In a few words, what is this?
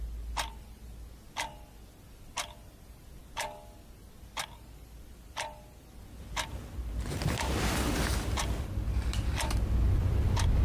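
clock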